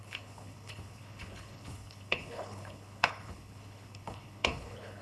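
Wooden spoon stirring spaghetti through a simmering cream sauce in a nonstick frying pan, with a faint hiss from the sauce and the spoon knocking sharply against the pan now and then, loudest about two and a half, three and a quarter and four and a half seconds in. A steady low hum runs underneath.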